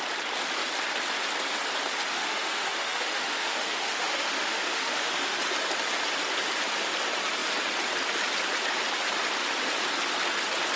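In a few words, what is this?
coolant leak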